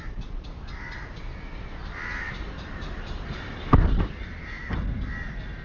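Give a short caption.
Crows cawing over and over.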